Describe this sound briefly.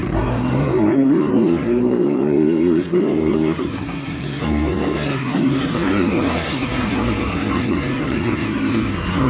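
Motocross bike engine heard close from the onboard camera during a race lap, its pitch climbing and dropping over and over as the rider opens and closes the throttle and shifts gear.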